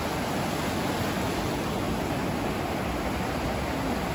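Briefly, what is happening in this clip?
Small waves breaking and washing up a sandy beach: a steady rush of surf.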